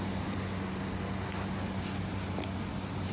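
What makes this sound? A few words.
cricket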